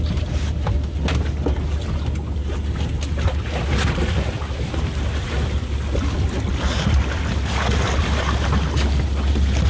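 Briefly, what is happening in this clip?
Water splashing and sloshing against a small boat's hull as a person lowers himself over the side and moves in the water, with scattered knocks and splashes. Wind rumbles on the microphone throughout.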